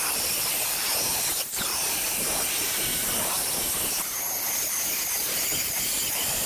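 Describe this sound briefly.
Sprayer applying sealer.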